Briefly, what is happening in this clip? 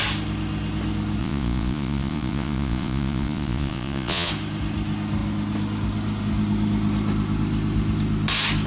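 Air Lift Performance 3P air suspension calibrating.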